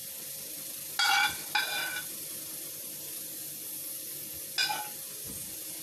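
Metal spoon clinking against a metal pan while scooping tomato and kefta sauce: three short ringing clinks, two close together about a second in and one about four and a half seconds in, over a steady faint hiss.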